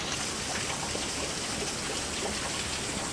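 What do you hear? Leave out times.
Steady hiss of water trickling and splashing beneath and behind the frozen waterfall and stream ice.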